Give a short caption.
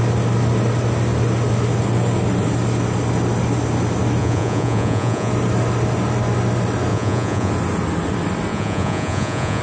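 Robot welding machine running under test: a steady mechanical hum and hiss.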